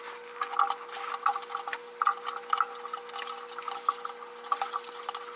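Light, irregular clicks and taps of hands handling the black plastic housing of a new Fasco A170 draft inducer blower around its mounting tabs.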